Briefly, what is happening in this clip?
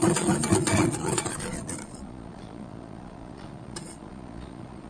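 Wire whisk beating cream by hand in a glass bowl: a fast, steady clatter of metal wires against the glass.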